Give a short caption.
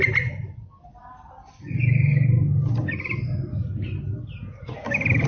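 Female yellow-vented bulbul calling.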